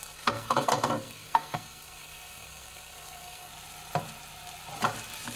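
Ground lion-meat burger patties sizzling in a nonstick skillet, with a spatula scraping and knocking against the pan in short bursts several times as the patties are turned and moved.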